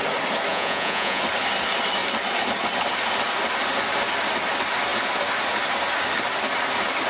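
O-gauge Lionel model train running past on three-rail track: diesel locomotive motors and a long string of covered hopper cars making a steady rolling noise with fine rapid clicking of wheels over the track.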